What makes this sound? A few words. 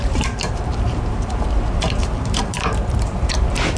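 flour sieve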